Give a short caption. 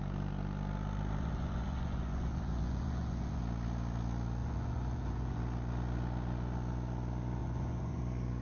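Al-Ghazi tractor's diesel engine held at full throttle, driving a PTO-powered paddy thresher as it blows straw out of its chute; a steady, loud running sound.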